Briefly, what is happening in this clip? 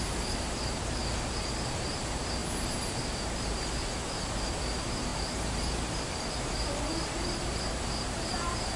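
Insects chirping in a steady, evenly pulsing high note throughout.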